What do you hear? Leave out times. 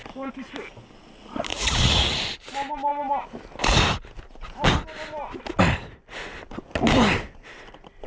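Two riders grunting, gasping and breathing hard in short repeated bursts as they heave a fallen, fully loaded motorcycle back upright.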